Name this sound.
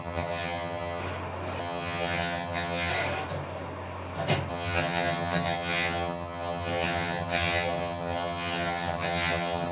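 rubbing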